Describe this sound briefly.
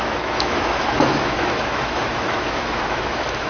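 A steady hiss, with a few light clicks and taps of small laptop parts being handled as the heat seal is fitted into place.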